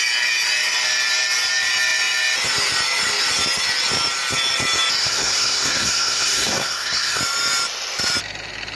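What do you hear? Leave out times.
Angle grinder with a sanding disc grinding a steel knife blade, its motor running steadily.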